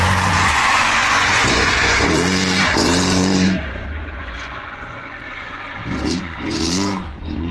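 Rally car engine revving hard through repeated rises in pitch as it accelerates through the gears, loud at first and then more distant from about halfway, with further short bursts of revs near the end.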